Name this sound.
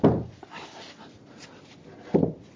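wood knock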